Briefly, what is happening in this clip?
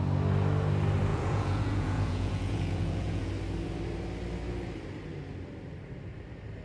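Motor vehicles passing on a road.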